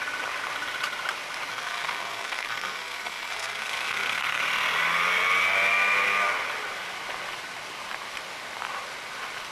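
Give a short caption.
Motor vehicle engine running steadily.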